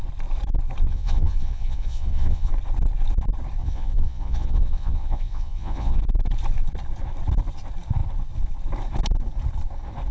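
Mountain bike descending a bumpy dirt singletrack at speed. Loud wind rumble buffets the microphone, and the 1994 GT Zaskar LE hardtail rattles and knocks over roots and bumps, its tyres running on dirt. There is a sharper knock near the end.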